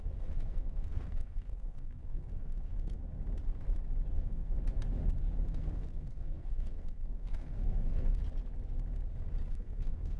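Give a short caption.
Scania OmniLink articulated bus heard from inside the passenger cabin while driving: a steady low engine drone with road rumble, and small knocks and rattles from the body throughout.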